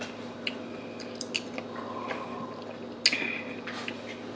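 A person chewing a mouthful of food close to the microphone: soft wet mouth sounds with scattered small clicks, and one sharper click about three seconds in.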